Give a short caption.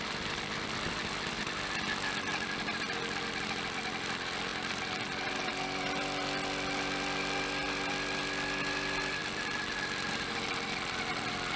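Motorized bicycle's small engine running while riding, under a steady rush of wind and road noise.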